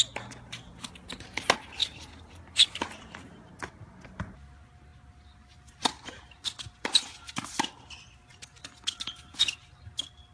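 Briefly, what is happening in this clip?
Tennis rally on a hard court.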